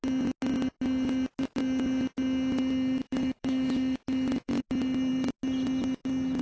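A woman humming one steady note through closed lips: the bee-like hum of Bhramari pranayama, sounded on the long out-breath. The hum cuts out again and again in brief dropouts.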